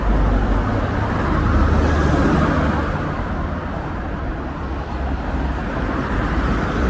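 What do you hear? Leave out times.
Road traffic on a city street.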